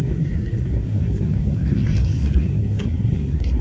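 Steady low background rumble, with a few faint paper clicks and rustles near the end as a picture-book page is turned.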